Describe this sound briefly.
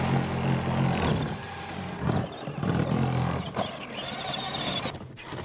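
Ride-on Peg Perego toy tractor's electric drive motor and gearbox running under power with a steady drone.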